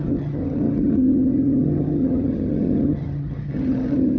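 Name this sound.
motorcycle engine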